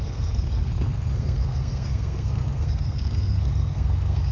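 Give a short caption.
Insects chirping in a steady, high, pulsing trill over a low steady rumble, with a few faint drips of rainwater.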